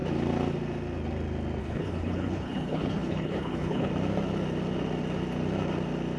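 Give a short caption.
Honda Africa Twin's twin-cylinder engine running under way on a gravel track, its pitch rising and falling repeatedly with throttle and gear changes.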